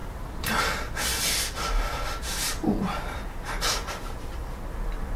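A man's heavy breathing: sharp hissing breaths and gasps about once a second, with a short falling vocal sound about three seconds in.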